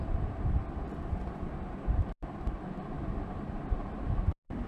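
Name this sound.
background noise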